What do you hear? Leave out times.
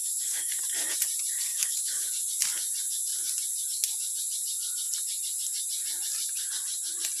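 Steady high-pitched drone of a forest insect chorus, with irregular light crunches of footsteps on dry leaf litter throughout.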